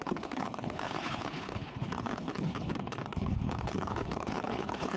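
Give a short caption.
Aerial firework shells bursting in rapid, dense succession: a continuous barrage of bangs and crackling.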